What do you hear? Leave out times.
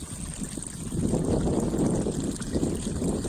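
Spring water trickling and splashing down a narrow channel over rock, a steady rushing hiss.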